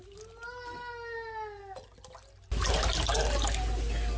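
A single long, drawn-out meow-like call, its pitch rising a little and then falling away, over near silence. About two and a half seconds in, steady kitchen noise with small clicks and clinks takes over.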